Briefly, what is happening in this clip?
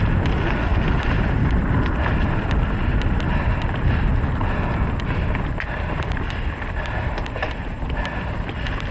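Mountain bike (a 2016 Trek EX 9 29er) riding a dirt trail: wind rumbling steadily on the camera microphone over tyre noise.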